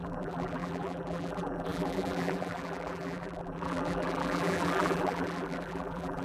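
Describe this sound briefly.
Electric high-speed floor burnisher running with its pad on polished concrete.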